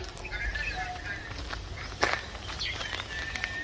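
Birds chirping and twittering against a low outdoor rumble, with a single sharp knock or step about two seconds in.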